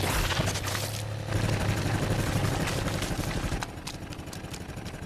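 Commercial bread-slicing machine running: a steady motor hum under a rapid mechanical chatter, which drops away about three and a half seconds in.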